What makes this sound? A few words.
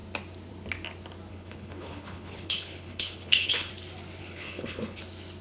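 spray bottle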